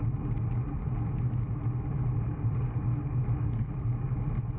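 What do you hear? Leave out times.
Wind rushing over the microphone of an action camera on a bicycle moving at speed.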